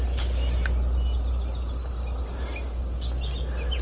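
Outdoor riverside ambience: small birds chirping in short calls in the second half, over a steady low rumble.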